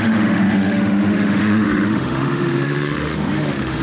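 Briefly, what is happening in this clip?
Several 85cc two-stroke motocross bikes racing on a dirt track, their engines revving up and dropping back again and again through the corners and straights.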